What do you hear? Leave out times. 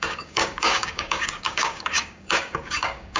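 Metal spoon stirring thick spiced yogurt in a ceramic bowl, with irregular clinks and scrapes against the bowl's sides as it is mixed into a smooth paste.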